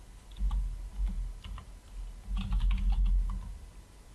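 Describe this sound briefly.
Typing on a computer keyboard in short bursts of keystrokes with pauses between them, as words are entered one field after another.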